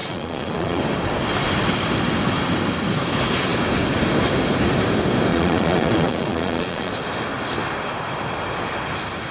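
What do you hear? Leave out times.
Sea waves breaking and washing over a shingle beach, with wind buffeting the microphone.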